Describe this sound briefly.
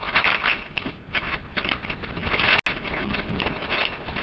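A knife scraping and slicing through a slab of bacon on crinkly wrapping paper, with the paper rustling and crackling unevenly.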